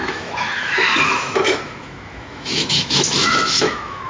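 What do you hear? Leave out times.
Kitchen knife slicing lemons in half on a wooden worktop: two short bouts of rasping cuts through the peel and flesh.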